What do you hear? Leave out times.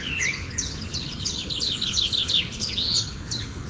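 Birds singing.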